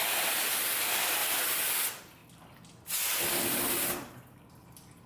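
Garden hose spray nozzle blasting water onto a car wheel and tire, rinsing it off. One spray of about two seconds cuts off, then a second, shorter spray about a second later.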